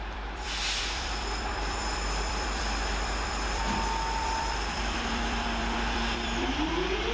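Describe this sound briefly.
Class 323 electric multiple unit pulling away from the platform. Its traction motor whine climbs in pitch in a series of steps as it accelerates.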